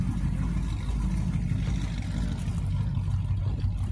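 An engine running steadily at idle, a low, even hum with no change in pitch.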